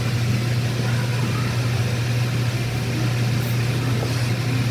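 A steady low hum of indoor background noise, unchanging, with only faint indistinct sounds above it.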